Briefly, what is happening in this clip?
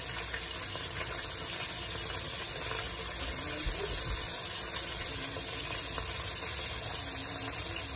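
Skewered sheep kidneys frying in hot oil in a pan.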